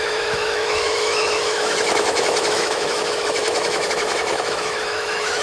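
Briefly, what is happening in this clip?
Electric drive motors and gearboxes of two Huina RC dump trucks (1573 and 1582) whining under load as they push against each other nose to nose, with a scratchy scrubbing of tyres on gravelly dirt.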